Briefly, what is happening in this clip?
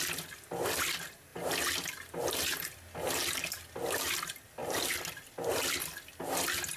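Mueller Energy 8 kg top-load washing machine agitating a small load of whites at low water level.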